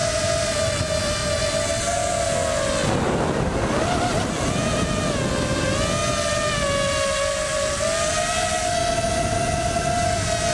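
Electric motors and propellers of an FPV drone, heard through its onboard camera: a steady high whine whose pitch rises and falls with the throttle. About three seconds in the whine dips and blurs under a rush of wind noise for a second or so, then steadies again.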